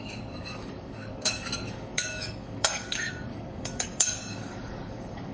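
Spoon clinking against a bowl as chicken is scooped out, about eight sharp clinks with a short ring, starting one and a half seconds in and stopping a little after four seconds.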